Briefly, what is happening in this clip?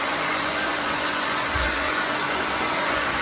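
Handheld hair dryer running steadily, a constant rush of air with a steady hum under it, blowing on a dog's damp coat.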